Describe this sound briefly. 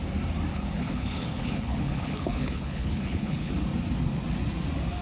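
Steady low outdoor rumble.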